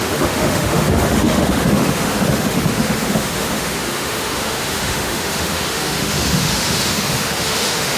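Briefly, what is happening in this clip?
Thunderstorm.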